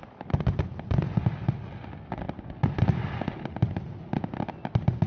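Fireworks display: aerial shells bursting, many sharp bangs in quick, irregular succession.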